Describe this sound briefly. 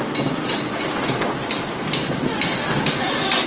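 Komatsu PC450 tracked excavator crawling onto a low-loader trailer, its steel track shoes clanking and rattling over the deck with the engine running.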